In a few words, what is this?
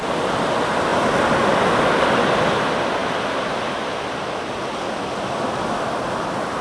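ocean waves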